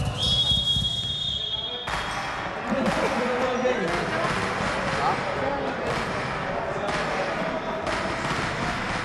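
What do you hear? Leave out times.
Basketball being dribbled on a hardwood gym floor, with players' and spectators' voices echoing in the hall.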